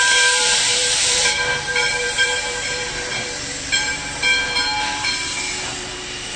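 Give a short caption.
Nevada Northern steam locomotive No. 93, a 2-8-0, hissing steam as it moves slowly past.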